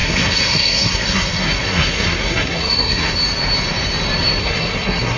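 Freight train cars (covered hoppers and boxcars) rolling past over a grade crossing: a steady rumble of steel wheels on the rails, with a thin, high wheel squeal through the middle.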